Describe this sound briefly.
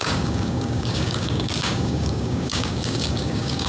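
An old adhesive central-line dressing being peeled off a plush teddy bear's fur with gloved fingers.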